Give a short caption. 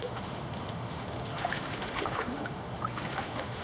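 A hooked barbel splashing at the surface of a flooded river, over the steady rush of the water.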